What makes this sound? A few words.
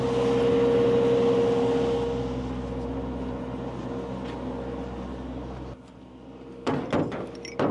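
air compressor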